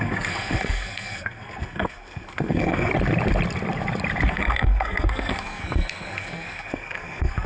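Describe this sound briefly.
Scuba regulator breathing heard underwater through a camera housing.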